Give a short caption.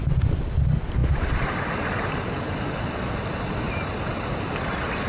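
Low rumbling buffets, brushes and clicks against the microphone as a backpacker scrambles along a rock face through scrub.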